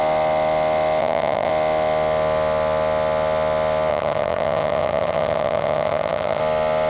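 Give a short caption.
Small electric air compressor running continuously with a loud, steady whine, pumping air through a coiled hose into a homemade pneumatic spud gun's air chamber.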